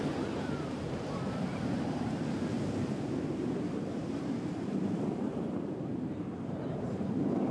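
Steady low roar of a B-2 Spirit's four turbofan jet engines passing overhead, blended with wind on the microphone and surf. The roar swells a little near the end.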